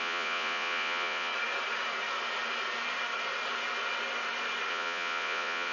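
A single-serve bullet blender's motor runs steadily at full speed, liquefying a green smoothie, then winds down and stops near the end.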